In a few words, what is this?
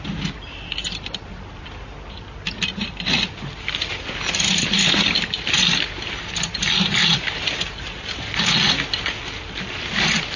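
sled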